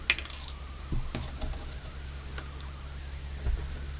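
Light clicks and taps of handling glass seed beads and small plastic bead dishes: a quick cluster just after the start, a couple more about a second in, one midway and one near the end, over a faint steady low hum.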